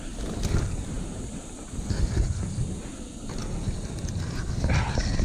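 Grass and weed stems brushing and rustling as someone pushes through them on foot, in scratchy bursts that are loudest near the end, over a low rumble on the microphone.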